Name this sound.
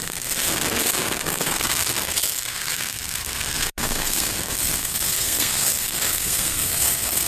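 bird wings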